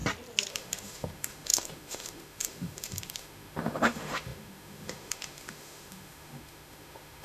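Slime being squeezed and stretched by hand: faint, scattered wet clicks and squishes, with a louder squelch about four seconds in.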